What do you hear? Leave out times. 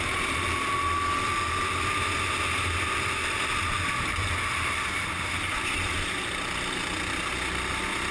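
Racing kart engines running hard in a close pack, the nearest kart's engine note rising and falling as it is driven through the corners, picked up by a helmet-mounted camera.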